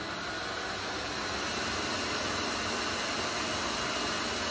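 Electric stand mixer running steadily at speed, its beater creaming baking fat and sugar in the bowl. The motor's whir grows slightly louder and cuts off abruptly at the end.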